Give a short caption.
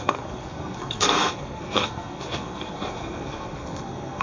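A person biting and chewing crisp Calbee Kappa Ebisen prawn crackers, with irregular crunches.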